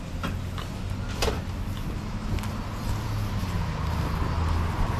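Street traffic: a motor vehicle's engine running close by, a steady low hum that grows louder toward the end, with a few sharp clicks in the first second and a half.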